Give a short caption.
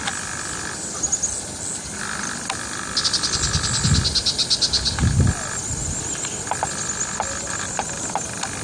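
Forest ambience at dusk: insects droning steadily at a high pitch, with scattered short bird chirps and sharp snaps.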